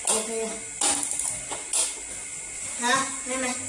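Gas hob control knob clicking as it is turned, three sharp clicks about a second apart, the middle one followed by half a second of rapid ticking from the battery-powered pulse igniter. The igniter is sparking again now that the rat-chewed switch wire has been rejoined.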